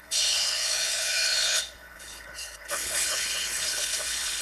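Surface grinder wheel grinding a steel bar on a first light pass to find the high spots. A loud ringing squeal rises about a third of a second in and lasts about a second and a half. From about three seconds in comes a steady gritty hiss as the wheel cuts the steel.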